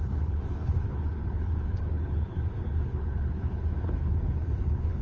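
Steady low cabin rumble of a 2024 Hyundai Creta automatic moving at low speed: engine and running noise heard from inside the car.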